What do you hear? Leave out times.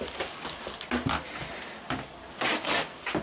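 Light knocks and taps of a white plastic bucket and a stainless-steel honey sieve being handled.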